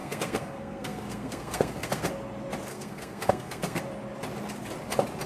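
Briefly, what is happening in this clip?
Office photocopier running.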